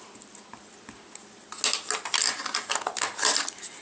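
Ink pad tapped repeatedly against a rubber stamp to ink it: a quick run of light clicking taps lasting about two seconds, starting about halfway in.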